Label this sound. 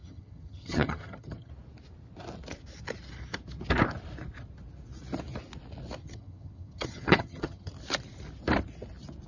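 book pages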